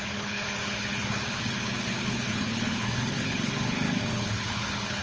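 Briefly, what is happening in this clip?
A steady mechanical hum, like a fan or small motor running.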